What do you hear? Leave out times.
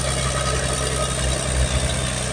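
Caterpillar D6D bulldozer's diesel engine running steadily as the crawler pushes wet clay with its blade.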